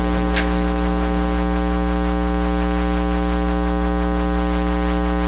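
Steady electrical mains hum, a buzz picked up through the microphone and sound system.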